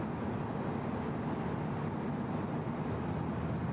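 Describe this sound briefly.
Steady cabin noise of a Porsche 911 Carrera 4 cruising through a road tunnel: a low flat-six engine hum under a constant wash of tyre and road noise, heard from inside the car.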